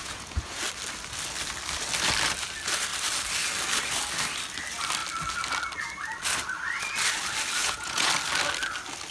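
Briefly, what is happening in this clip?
Plastic bag crinkling and rustling in irregular bursts as it is rubbed over the cut face of a jackfruit to wipe off its sticky sap.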